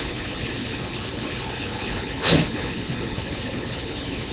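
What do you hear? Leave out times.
Chef's knife chopping raw chicken on a plastic cutting board.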